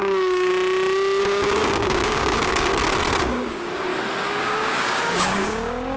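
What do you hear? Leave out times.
Twin-turbo V6 of a heavily modified Nissan R35 GT-R revving and accelerating hard, its pitch climbing again and again as it pulls up through the gears.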